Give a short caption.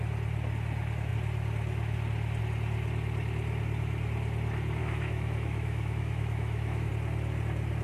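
Cessna 172's piston engine running steadily, heard from inside the cabin as a loud, even low drone with no change in speed.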